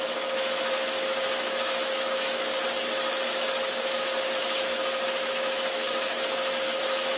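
Chicken frying in a pan of butter, olive oil and bacon grease: a steady sizzle, with a steady hum underneath.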